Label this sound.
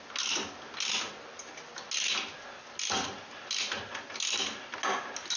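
ratchet wrench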